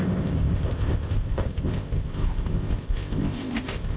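Fiat Seicento rally car's engine heard from inside the cabin, its note dropping off and then climbing again about three seconds in as the car is driven hard through a corner, with scattered short knocks from the rough surface.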